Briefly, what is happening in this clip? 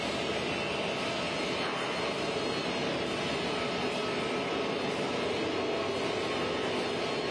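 Plywood hot press line machinery running: a loud, steady mechanical noise with no distinct knocks or changes.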